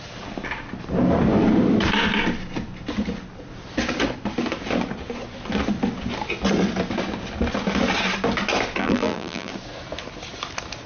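Irregular clicks, taps and knocks from a computer keyboard and desk equipment being handled close to a microphone. A louder, denser spell of handling noise comes between about a half and two seconds in.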